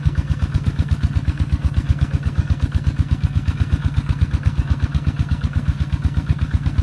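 Small engine idling steadily, with an even pulsing beat of about eight a second.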